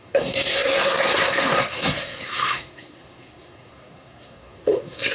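Demi-glace sauce poured from a stainless steel pan into a plastic measuring jug, the stream splashing into the jug. The pour stops after about three seconds and starts again near the end.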